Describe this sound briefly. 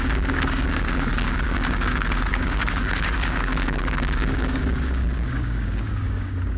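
Motorcycle engine running steadily while riding at road speed, with heavy wind rumble on the bike-mounted microphone.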